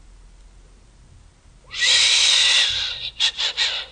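A woman's long, breathy exhale close to the microphone, starting about two seconds in and lasting a little over a second, followed by a few soft mouth clicks.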